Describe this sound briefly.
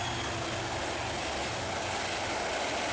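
Passenger train passing close by.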